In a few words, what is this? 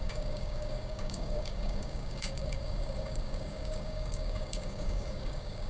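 wood fire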